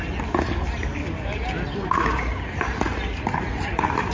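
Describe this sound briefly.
Pickleball paddles striking a hard plastic pickleball through a doubles rally.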